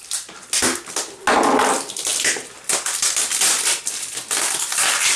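Plastic parcel wrapping crinkling and tearing as it is cut with a knife and ripped open by hand, in irregular crackling bursts, with a louder crunch about one and a half seconds in.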